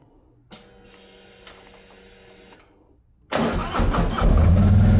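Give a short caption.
Harley-Davidson Road Glide's V-twin engine being started: after a faint hum with the ignition on.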